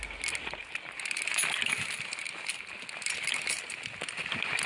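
Heavy iron chain on a rock slab clinking and rattling as it is gripped and pulled, with a series of sharp clinks, the loudest about one and a half seconds in.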